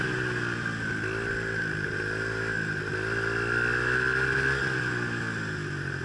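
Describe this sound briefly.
Dirt bike engine running on a trail.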